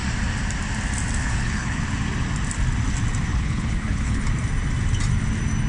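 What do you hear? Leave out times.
CAF electric tram passing close by: a steady low rumble of the tram running, with no clear peaks or breaks.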